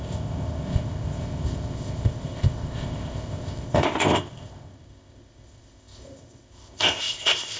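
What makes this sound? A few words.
rolling pin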